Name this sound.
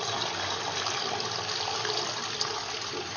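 noise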